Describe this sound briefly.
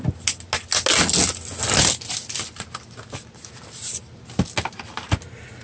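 Thin plastic packaging crinkling and rustling as a folded paper guide is pulled out of it and opened.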